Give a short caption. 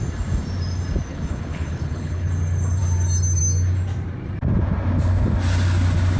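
NJ Transit commuter train with bi-level coaches running into the station and braking. It grows loud as it passes, with high wheel and brake squeal.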